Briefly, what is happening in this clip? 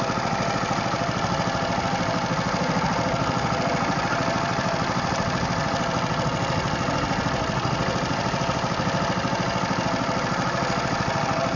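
Scattered faint knocks and handling sounds.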